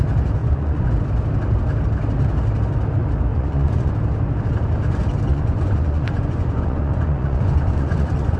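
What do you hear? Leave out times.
Highway coach cruising at speed, heard inside the passenger cabin: a steady low drone of engine and tyres on the road.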